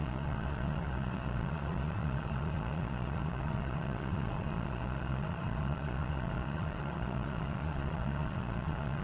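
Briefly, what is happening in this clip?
Steady cabin noise inside a Boeing 717-200: an even rush of air with a constant low hum, no change in level.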